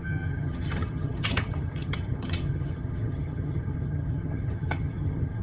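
Scattered sharp clicks and small handling knocks as a clamp meter and its test leads are picked up and readied, over a steady low background hum.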